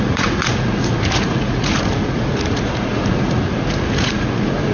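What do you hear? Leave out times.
Clear plastic bag around a raw pork shoulder crinkling and rustling as it is cut open with a knife and peeled off.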